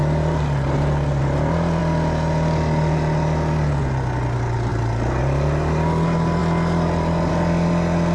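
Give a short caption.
ATV (quad bike) engine heard from the rider's seat, its pitch rising and falling as the throttle is opened and eased.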